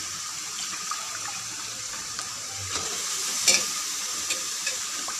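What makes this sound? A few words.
frying food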